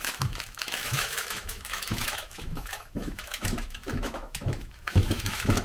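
A plastic snack bag crinkling and rustling as it is carried, over footsteps on wooden stairs at about two steps a second.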